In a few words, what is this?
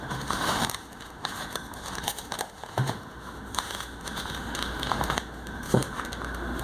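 plastic wrap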